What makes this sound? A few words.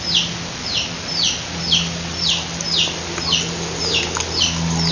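bird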